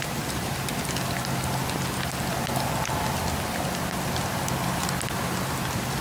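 Wood campfire burning, with a soft hiss and a few scattered sharp crackles and pops from the logs. The loudest pop comes about two and a half seconds in, over a faint steady low hum.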